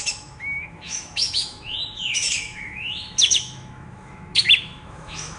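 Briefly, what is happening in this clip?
Olive-winged bulbul (kapas tembak) singing energetically in rapid bursts of chattering, sliding whistled notes.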